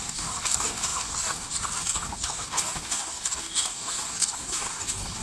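Small pond fish flapping and splashing in a crowded seine net at the water's surface, an irregular patter of little splashes and flicks over water lapping around the men. The water noise grows louder near the end.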